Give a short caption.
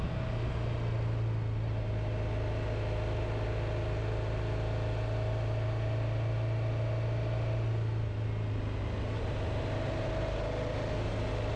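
Motorcycle engine running steadily on the road.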